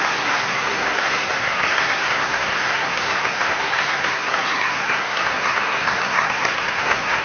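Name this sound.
audience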